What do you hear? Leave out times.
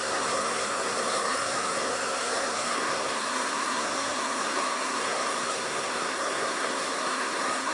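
Handheld hair dryer running steadily, a constant rush of air with a faint motor hum, blown onto leather adhesive to dry it to tacky.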